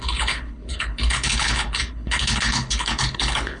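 Computer keyboard typing: irregular quick runs of keystrokes as a line of code is entered.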